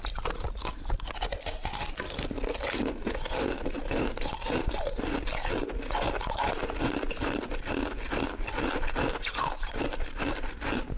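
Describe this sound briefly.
Bars of frozen crushed ice (foam ice) being bitten and chewed close to a clip-on microphone: a dense, continuous run of crisp crunches and crackles.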